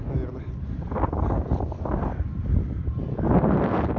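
Wind buffeting the microphone: a loud low rumble that gusts up and down.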